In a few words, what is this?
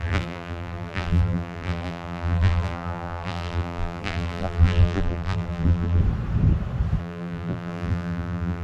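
footsteps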